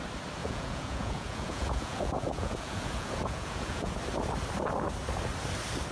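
Heavy ocean surf breaking and rushing up the beach, with strong wind buffeting the microphone in uneven gusts.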